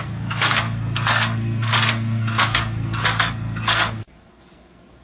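Aluminium stepladder clacking and scraping on asphalt as it is walked along, about two strokes a second, over a steady low hum; it stops abruptly about three and a half seconds in.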